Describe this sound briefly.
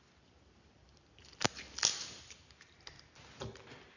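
Scissor tips scraping and crumbling pressed eyeshadow out of a makeup palette, in short scratchy bursts with quiet pauses between.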